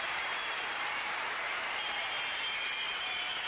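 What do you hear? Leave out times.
Large concert audience applauding steadily, with short high whistles scattered through the clapping.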